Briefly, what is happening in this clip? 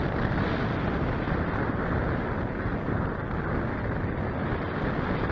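Steady rush of airflow buffeting the microphone of the camera riding on a Parkzone Radian RC sailplane as it glides, with no motor whine.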